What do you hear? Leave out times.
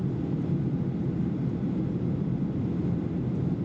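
Steady low drone of a Boeing 737-800 in flight, engine and airflow noise heard from a window seat inside the cabin.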